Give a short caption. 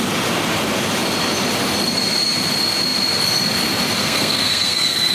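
An E402B electric locomotive and its train of vintage Centoporte coaches rolling slowly past along a platform: a steady rumble and clatter of wheels on rail.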